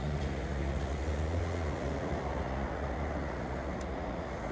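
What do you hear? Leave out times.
Busy city street traffic heard from a helmet camera on a bicycle: a city bus's engine running close by over a steady rumble of tyres and road noise.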